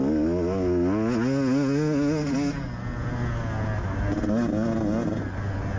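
Beta 200 RR two-stroke enduro motorcycle engine under hard riding on a dirt course, its pitch climbing and wavering with the throttle for about three seconds. It then backs off and picks up again near the end.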